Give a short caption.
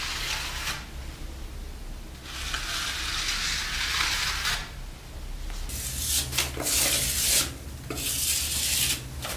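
Steel plastering trowel scraping and clicking as gypsum plaster (Knauf Rotband) is scooped off a float and spread on a wall, with metal-on-metal clinks of trowel against float.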